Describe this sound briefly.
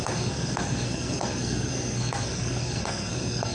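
Footsteps of hard-soled shoes on a hard floor: about a dozen sharp clicks at an uneven, slow walking pace over a steady low hum.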